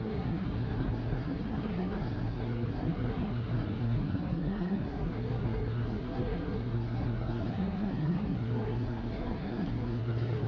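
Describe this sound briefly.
Steady running noise of an LRT Line 2 train carriage in motion on the elevated track, a constant low rumble and hum heard from inside the car.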